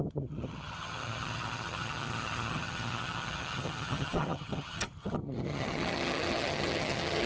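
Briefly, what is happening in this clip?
Walk-behind lawn mower running tipped up on its side, its blade spinning underneath. It runs steadily.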